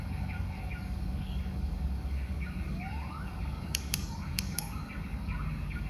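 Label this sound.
flashlight switch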